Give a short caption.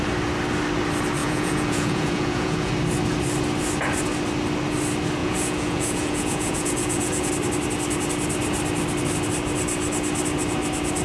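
Colored pencil scratching on paper in many small, quick shading strokes, over a steady low hum.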